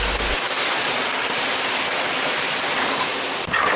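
Stiff nylon-bristled brush scrubbing degreaser-soaked bicycle chainring teeth as the cranks are turned: a faint, steady scratchy rustle. A louder, short rustle comes near the end.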